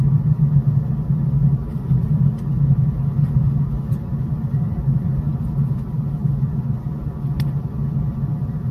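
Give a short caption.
Steady low hum.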